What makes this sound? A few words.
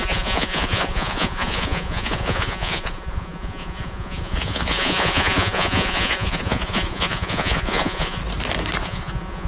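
plastic bag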